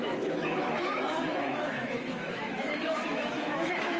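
Indistinct chatter of many voices talking at once in a busy restaurant dining room.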